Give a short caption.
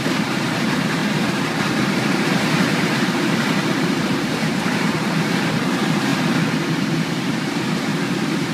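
Steady rush of air and rumble inside the cockpit of an SZD-50-3 Puchacz two-seat glider during its aerotow take-off and climb behind the tow plane.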